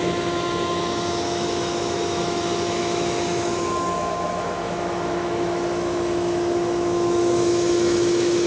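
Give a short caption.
SuperMax 19-38 combo drum/brush sander running with its wire brush head, a steady hum with a held tone, as a cedar board rides through on the conveyor.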